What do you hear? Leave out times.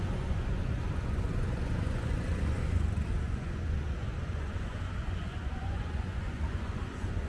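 Road traffic heard from a moving vehicle.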